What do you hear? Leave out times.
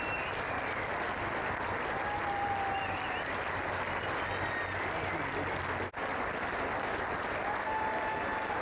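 A large crowd of spectators applauding, with a few whistles or shouts over the clapping.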